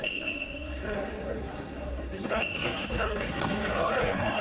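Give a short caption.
Futsal game on a wooden hall floor: players' shouts and calls, with the ball thudding as it is kicked and bounces, all echoing in a large sports hall.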